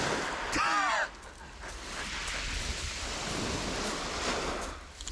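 A man's loud startled cry about a second in, then small waves washing steadily on a shingle beach, with a few crunching steps on the pebbles near the end.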